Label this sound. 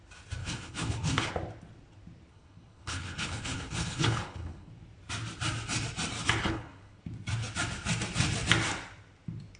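knife cutting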